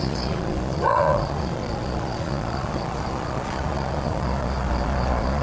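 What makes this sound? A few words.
dog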